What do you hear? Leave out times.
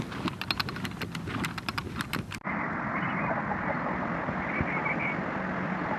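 Footsteps crunching on dry ground, a dense run of sharp crackling steps.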